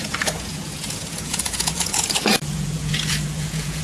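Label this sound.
soap carving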